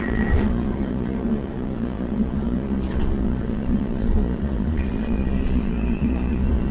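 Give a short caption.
Inside a London Overground Class 710 electric train: a steady hum while it stands at the platform.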